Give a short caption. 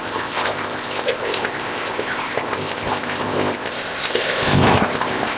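Strong gusting wind on the microphone with choppy reservoir water lapping at the bank.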